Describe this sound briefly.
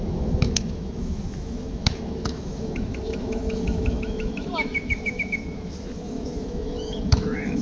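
A beach volleyball being struck by players' hands and forearms in a rally.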